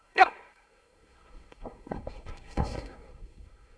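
A brief shout, then hands and feet thudding and scuffing on a tumbling mat as a gymnast skips into a cartwheel and lands, loudest about three seconds in.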